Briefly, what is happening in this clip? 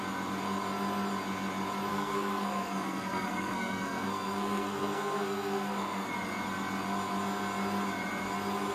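Ankarsrum 6230 stand mixer running steadily under load as its rotating bowl and roller knead a bread dough.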